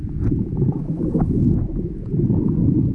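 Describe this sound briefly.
Muffled low underwater rumble picked up by an action camera in its waterproof housing as a snorkeller swims.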